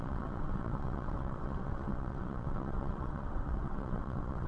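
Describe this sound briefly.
Steady road, wind and engine noise heard inside a Toyota FJ Cruiser cruising at about 65 mph on the freeway.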